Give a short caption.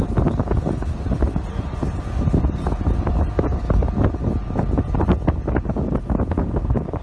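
Passenger train running: a loud steady rumble with frequent clicks from the wheels and rails.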